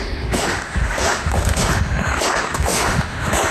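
Footsteps crunching on a wet gravel road at a steady walking pace, about two steps a second.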